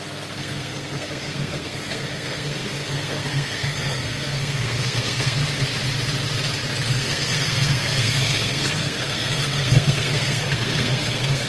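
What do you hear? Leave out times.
Märklin model train running on metal three-rail track: a steady motor hum with wheels rattling over the rails. It grows louder as the train comes close.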